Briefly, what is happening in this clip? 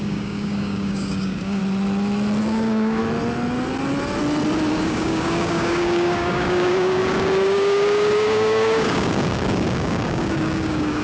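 2012 BMW S1000RR's inline-four engine at racing speed, heard from on board.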